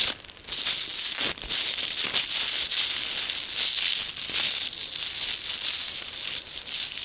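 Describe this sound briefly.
Fingertips and long acrylic nails crinkling and pressing gold leaf foil into slime in a clear plastic tub, close to the microphone.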